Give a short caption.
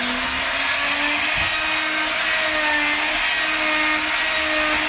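Router spindle motor of a woodworking mortise-and-tenon machine, fitted with an 8 mm cutter.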